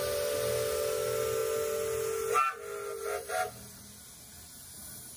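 Traction engine's steam whistle: a long steady blast that cuts off about two and a half seconds in, followed by two short toots.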